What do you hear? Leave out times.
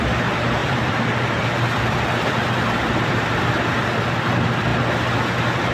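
Steady rain falling, an even hiss with no break or change.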